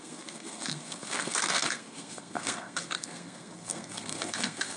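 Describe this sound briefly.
Handling of a dog's strapped foot brace.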